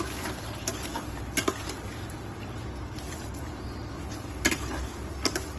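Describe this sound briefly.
Slotted metal spatula stirring chicken pieces in sauce in a stainless steel pan, with scattered sharp clinks and scrapes of metal on metal. The food sizzles over a steady low hum.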